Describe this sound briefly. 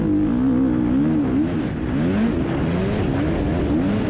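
Motocross dirt bike engine heard from on board, revving hard under throttle with its pitch repeatedly climbing and dropping as the rider works the throttle and gears.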